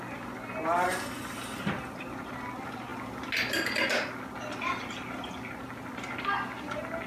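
A glass pasta-sauce jar handled over a stainless steel pot, with a quick cluster of sharp clicks about halfway through as the jar's metal lid is twisted open. A low steady hum runs underneath.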